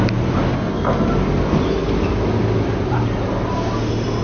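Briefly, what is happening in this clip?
Meitetsu red electric commuter train running along the platform: wheels clacking over the rail joints with some wheel squeal.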